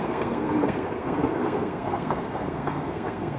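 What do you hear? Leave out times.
Stand-up jet ski engines running at racing speed, their pitch rising and falling as the riders throttle through the turns.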